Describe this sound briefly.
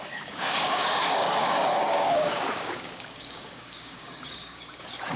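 A pair of elephants playing in a waterhole.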